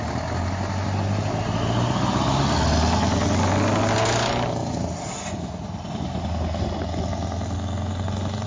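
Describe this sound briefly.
Scania R500 truck with an open exhaust pipe, its V8 diesel pulling away and accelerating hard through the gears. The loud exhaust note climbs, drops at each shift, and swells again as the truck passes close by.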